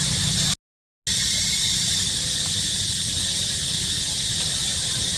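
Steady high-pitched drone of insects in the outdoor background. It breaks off for about half a second just after half a second in, and a faint low hum sits under it before that break.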